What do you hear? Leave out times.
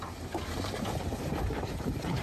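Jeep Wrangler engine revving in about four bursts, its pitch rising and falling each time, as the driver gives it gas to climb over rocks.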